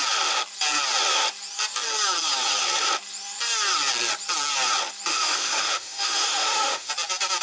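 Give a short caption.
Dremel rotary tool with a cutoff disc cutting into the metal bushing of a circuit breaker. The motor's whine drops in pitch as the disc bites and climbs back as it is eased off, with the grinding breaking off briefly many times.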